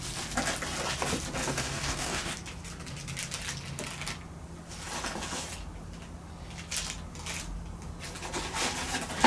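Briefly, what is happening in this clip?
Rustling and crinkling of plastic bags and a cardboard box as camera accessories are lifted out and handled.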